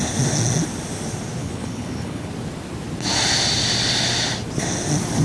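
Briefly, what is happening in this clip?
A sleeping dog snoring.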